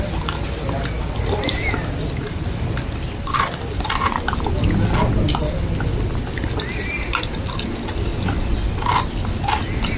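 A dog licking and biting at an ice lolly: faint, irregular wet licking, smacking and chewing clicks.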